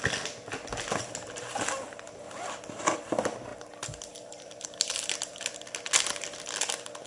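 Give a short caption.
Trading-card pack wrappers being crinkled and torn open and the cards inside handled, giving irregular crackling and rustling. A faint steady hum runs underneath.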